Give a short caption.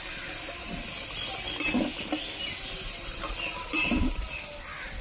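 A metal utensil clinking and scraping against a cooking pan in about ten separate sharp strikes, as fried potatoes are lifted out of the oil.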